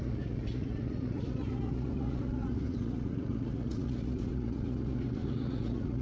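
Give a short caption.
Diesel engine of a river passenger launch running steadily: a loud, even drone with a rapid throb.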